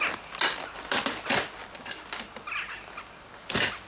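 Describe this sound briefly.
A horse-drawn carriage door being closed and latched.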